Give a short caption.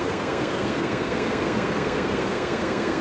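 Strong rain falling steadily on a metal roof: a dense, even rush of noise with no breaks or changes.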